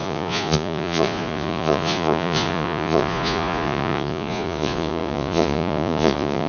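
Chef's knife slicing through beef top blade steaks and knocking down onto the cutting board. About eight sharp, irregular knocks come roughly every half second to second.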